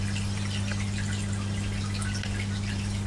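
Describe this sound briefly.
Aquarium internal filter (Fluval U1) running: a steady low hum with water trickling and dripping.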